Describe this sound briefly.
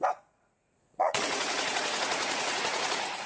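AR-15 in .300 Blackout with a bump fire stock.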